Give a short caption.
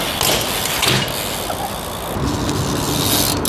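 BMX bike on metal street handrails.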